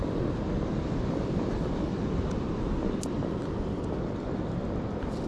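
Wind buffeting the microphone: a steady low rush, with a brief faint click about three seconds in.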